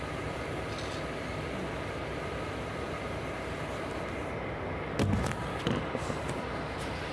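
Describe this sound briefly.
Steady mechanical drone of idling trucks.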